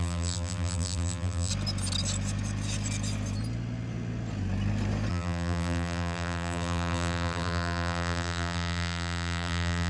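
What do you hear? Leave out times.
Diesel engine of heavy earthmoving machinery running steadily, its pitch and loudness dipping briefly several times, with light clattering at times.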